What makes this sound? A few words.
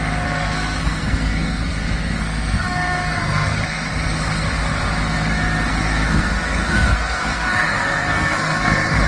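tractor engine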